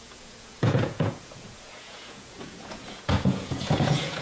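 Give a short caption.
Trading cards and their packaging handled on a tabletop: a few sharp taps and knocks.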